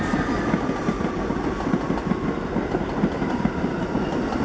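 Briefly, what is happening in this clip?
New York City subway 1 train of R62A cars running into a station, rumbling and clattering over the rails.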